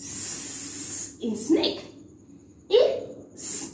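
A woman's voice sounding out letters for phonics: a long hissed "sss" lasting about a second, then short vowel sounds, and another brief "s" hiss near the end.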